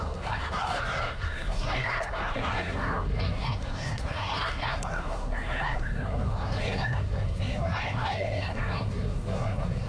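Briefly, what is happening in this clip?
Several passengers chattering at once over the steady low drone of a bus engine, heard from inside the bus.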